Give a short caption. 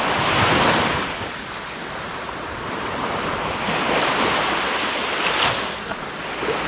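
Caribbean Sea surf: waves breaking and washing ashore.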